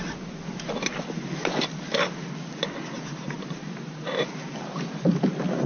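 Scattered small clicks and knocks of tackle and hull on a plastic fishing kayak over a faint steady hiss, with a louder short thump about five and a half seconds in, as a hooked redfish is played on a bent rod.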